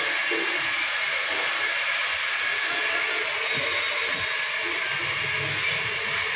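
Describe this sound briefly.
Electric blower running steadily, a constant whooshing hiss.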